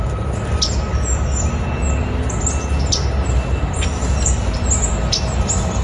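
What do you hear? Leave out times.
Wild birds chirping: many quick, high, falling chirps scattered throughout, over a steady low rumble.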